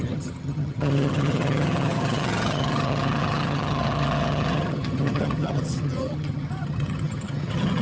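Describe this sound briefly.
Off-road 4x4 engine revving in several surges that rise and fall, working hard under load as a Range Rover Classic pulls a swamped Land Rover Defender 110 out of deep water on a tow strap.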